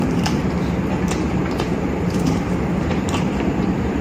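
Close-miked chewing of a mouthful of rice and chicken liver kosha: irregular wet mouth clicks and smacks, about one a second, over a steady low hum.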